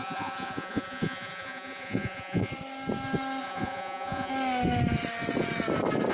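Electric motor and propeller of a foam RC MiG-29 model (2450kv brushless motor, 5-inch prop) whining at a steady pitch, then winding down about four and a half seconds in as the throttle comes off after landing. Scattered soft knocks run through it.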